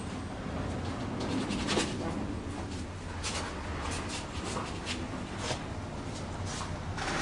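Stiff bristle brush dabbing and dragging thick oil paint across canvas: a series of short scratchy strokes, the loudest about one and a half seconds in and near the end, over a low steady hum.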